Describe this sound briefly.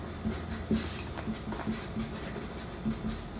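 Felt-tip marker writing on paper: faint, short scratchy strokes.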